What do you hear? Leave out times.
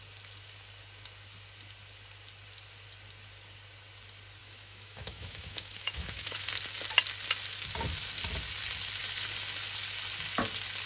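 Garlic and onion sautéing in hot oil in a wok.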